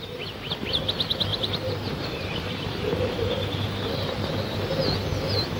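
Birdsong: a quick trill of short high chirps about a second in, then a few scattered chirps near the end, over a low steady hum.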